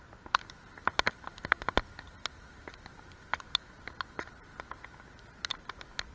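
Scattered sharp clicks and taps at irregular intervals, with a quick cluster of them about a half to two seconds in.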